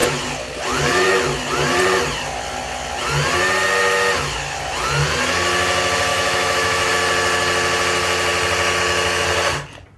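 Electric drill spinning an engine's oil pump through a priming tool, its motor whining under the load of pumping oil. The pitch sags and recovers a few times, then holds steady for several seconds before the drill stops suddenly near the end. The owner says the drill is nearly worn out.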